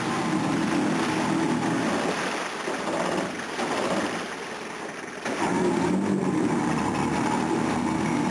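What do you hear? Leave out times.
Jet dinghy's two-stroke 750 jet ski engine running hard, its revs rising and falling over and over as the throttle is worked through tight turns, over the hiss of the jet wash.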